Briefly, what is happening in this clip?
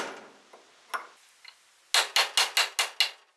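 Hammer blows on a metal pipe driving a new ball bearing onto a pool pump motor's armature shaft, the pipe seated on the bearing's inner race.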